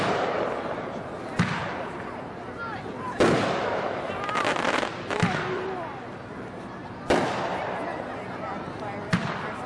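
The Tears From Heaven consumer firework firing aerial shells: six sharp bangs, roughly one every two seconds, each followed by a fading hiss.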